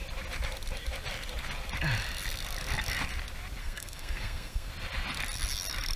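Shimano Nasci 1000 spinning reel being cranked, its gears whirring as line is wound in against a fish on the bent rod, over a steady low rumble of wind on the microphone.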